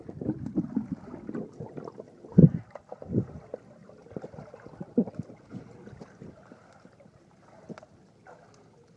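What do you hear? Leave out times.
Muffled underwater sound of swimmers struggling in a pool, heard through a submerged camera: sloshing water with irregular dull thumps as bodies and limbs push and kick.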